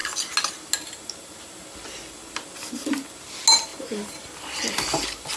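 Metal teaspoons stirring icing and clinking against ceramic bowls in small scattered clicks. There is one sharp, ringing clink a little before three and a half seconds in.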